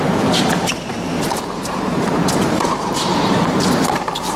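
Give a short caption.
Tennis rally.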